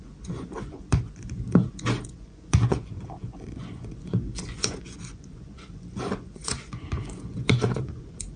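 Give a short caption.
Fingernails scratching and picking at the edges of a cardboard Apple Watch box, with irregular taps and rubbing of hands on the cardboard as someone tries to prise it open.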